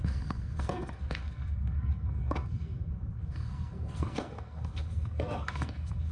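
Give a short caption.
Tennis rackets striking the ball and the ball bouncing on a hard court: a series of sharp knocks at irregular intervals through two points of play.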